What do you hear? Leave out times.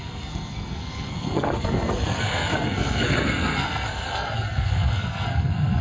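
Regional jet airliner on its takeoff roll at takeoff thrust. The engine whine falls in pitch as the jet passes.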